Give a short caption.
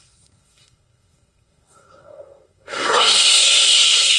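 A woman blows a long, breathy "whoooosh" to imitate the wind filling a sail.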